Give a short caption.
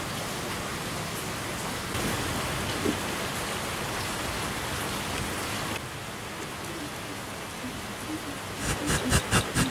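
A steady low hiss.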